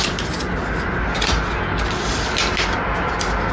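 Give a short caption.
Handling of a small cardboard tea box and a paper tea sachet: scattered light clicks, taps and paper rustles, about a dozen in all, spread unevenly.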